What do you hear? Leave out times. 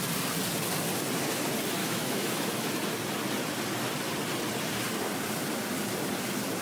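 Automatic car-wash brushes spinning against the car while water sprays over the body and glass, heard from inside the car: a dense rushing wash with a rapid, rhythmic slapping of the brush strips.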